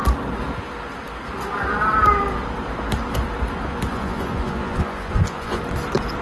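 Two short pitched animal calls, one right at the start and one about one and a half seconds in, then a single sharp click near the end.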